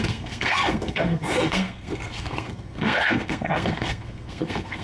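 Zipper on a padded fabric carrying case being pulled open in several short rasping strokes.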